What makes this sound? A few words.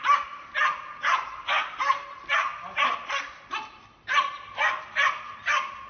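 dog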